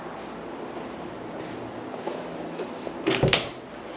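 A storage closet door being unlatched and pulled open: a short clatter of latch and door about three seconds in, over steady faint background noise.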